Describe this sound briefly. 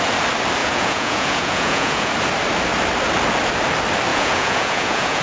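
Sea surf churning over rocks: a steady rushing noise with no separate wave crashes standing out.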